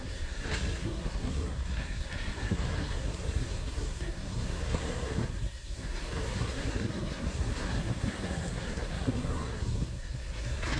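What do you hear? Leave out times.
Mountain bike descending a dirt downhill trail: steady wind rush on the camera microphone with tyre noise and the rattle of the bike over the ground, easing off briefly several times.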